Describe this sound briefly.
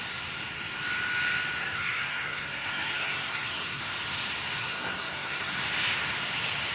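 KC-135R Stratotankers' CFM56 turbofan engines running at taxi power: a steady high whine over a jet rush that swells now and then as the tankers roll past in line.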